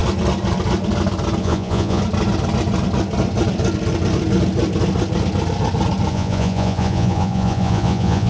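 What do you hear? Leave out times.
Turbocharged V8 truck engine idling steadily, loud and even throughout.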